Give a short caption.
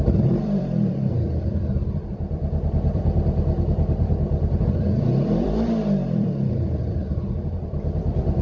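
Honda CBR500R's 471 cc parallel-twin engine idling on the stand with about seven short throttle blips, each rev rising and falling back to idle.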